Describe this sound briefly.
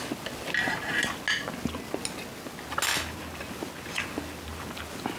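Chopsticks and a spoon clicking and clinking against plates and bowls during a noodle meal, in scattered sharp clicks.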